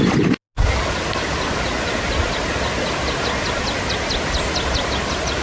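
Wind buffeting the microphone, cut off abruptly under half a second in; then a yellowhammer singing, a fast run of short, repeated high notes that grows louder toward the end.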